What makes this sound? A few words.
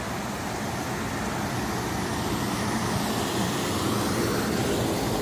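rushing noise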